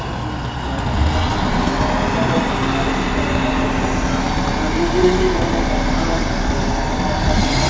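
Diesel multiple-unit commuter train running alongside the station platform, a steady engine hum and rumble.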